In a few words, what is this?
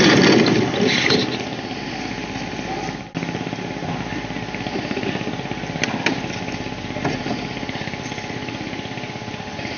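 model airplane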